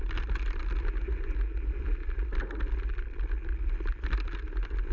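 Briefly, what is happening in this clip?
A mountain bike rolling fast down a rough gravel and dirt forest trail: tyre noise and a constant clatter of knocks and rattles from the bike over the bumps, under heavy wind rumble on the camera's microphone.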